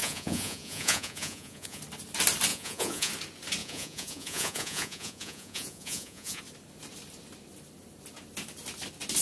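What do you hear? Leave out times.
Newspaper rustling and crinkling under Shetland sheepdog puppies as they scamper over it, with irregular scratchy crackles and light paw taps.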